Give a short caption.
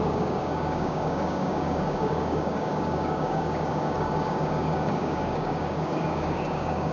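Southern Class 377 Electrostar electric trains at a station platform: a steady low hum with a gentle pulsing beat.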